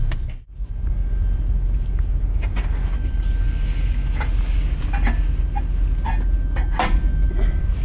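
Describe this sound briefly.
Scattered metallic clicks and clinks of hand tools and bolts as an Eaton heavy-duty clutch pressure plate is bolted to the flywheel, over a steady low hum.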